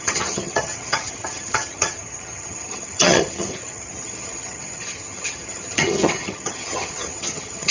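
Metal cookware clattering and scraping as meat is scraped from a frying pan into an aluminium cooking pot, with one loud clank about two and a half seconds in as the pan is set down on the stove. Then a wooden spatula scrapes and stirs in the pot.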